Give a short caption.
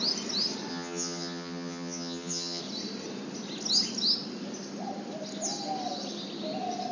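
Small birds chirping.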